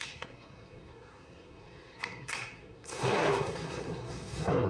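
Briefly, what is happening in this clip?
Mechanical handling of a BSA Stutzen .177 air rifle's action: a few sharp metallic clicks.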